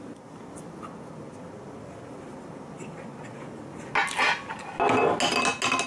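Metal cutlery clinking and scraping against dishes. After a quiet start there is a scrape about four seconds in, then a quick run of sharp, ringing clinks about a second later.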